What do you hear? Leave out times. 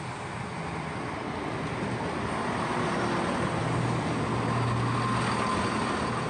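CrossCountry Class 170 Turbostar diesel multiple unit pulling into the platform, its engine hum and running noise growing steadily louder as it approaches.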